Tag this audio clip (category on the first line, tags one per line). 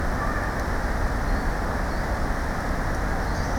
Soundscapes > Nature
field-recording
phenological-recording
soundscape
Dendrophone
nature
alice-holt-forest
modified-soundscape
sound-installation
artistic-intervention
data-to-sound
natural-soundscape
raspberry-pi
weather-data